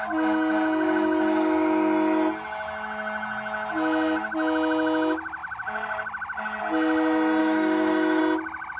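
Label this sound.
siren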